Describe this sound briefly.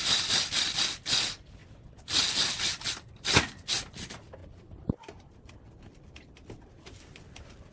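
Hand chain hoist being worked.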